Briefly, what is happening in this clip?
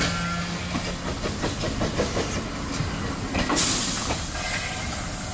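Small metre-gauge steam tank locomotive U 29.101 'Krutwig' pulling away and passing close by, with hissing steam and knocking from its running gear.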